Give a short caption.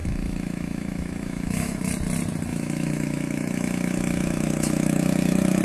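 Small gasoline engine of a homemade motorised cart running steadily as it drives closer, getting gradually louder. The engine is running on gasoline made at home from waste plastic bottles.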